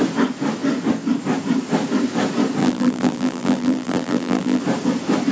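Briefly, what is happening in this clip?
Steam locomotive No. 85 Merlin, a GNR(I) three-cylinder compound 4-4-0, working along the line with a steady, rhythmic chuffing exhaust beat, heard from just behind the engine.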